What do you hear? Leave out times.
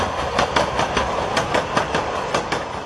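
Narrow-gauge train passing close by.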